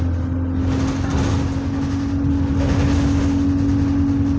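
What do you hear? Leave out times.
Bus engine and drivetrain heard from inside the saloon while under way: a loud, steady hum that shifts slightly in pitch over a low drone, with short rattling bumps now and then.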